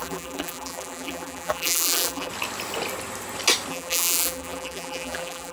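A person slurping Samyang spicy instant noodles: two short, loud slurps about two seconds apart.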